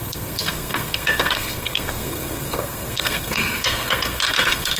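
Click-type torque wrench ratcheting in short strokes as it tightens the camshaft bearing cap bolts to 16 ft-lb: a few scattered clicks about a second in, then a quicker run of clicks from about three seconds in.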